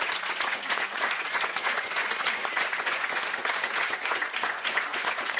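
Audience applauding, many hands clapping at once in a steady burst.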